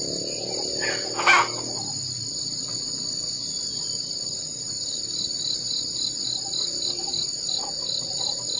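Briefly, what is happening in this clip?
Steady, high-pitched chirring of forest insects, with a faint quick pulsing call underneath.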